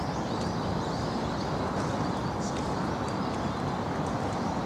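Busy outdoor park ambience: a steady murmur of a crowd with small birds chirping in short, high calls above it.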